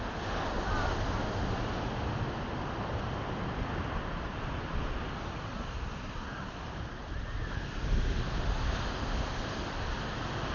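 Ocean surf washing below the cliffs, with wind rumbling on the microphone; the sound swells and eases without a break.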